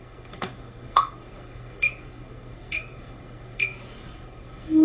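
A faint click, then a metronome count-in of four short beeps about a second apart, the first lower in pitch than the other three. Just before the end a clarinet comes in on a long held low note.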